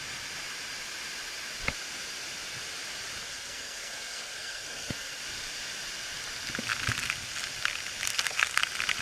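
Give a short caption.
Waterfall and stream water rushing steadily, with a few single sharp knocks from the camera being handled against rock.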